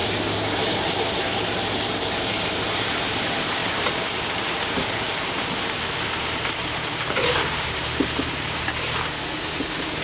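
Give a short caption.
Green beans stir-frying in a wok: a steady sizzling hiss.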